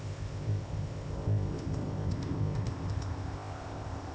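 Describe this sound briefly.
Computer mouse clicking.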